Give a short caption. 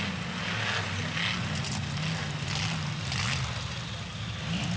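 Off-road race vehicle's engine running and revving, its pitch rising and falling repeatedly.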